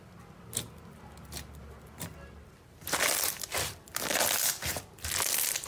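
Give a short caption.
Slime being pressed and squeezed by hand: crinkling of foil-wrapped slime and wet squishing, over a steady low hum.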